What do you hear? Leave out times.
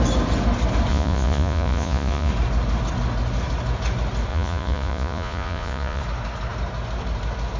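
EMD GP38 diesel-electric locomotive running as it passes close by.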